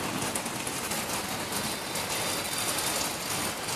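Steady rain falling, an even hiss of drops on foliage and wet ground.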